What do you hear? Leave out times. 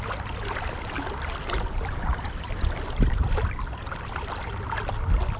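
River water rushing and trickling past.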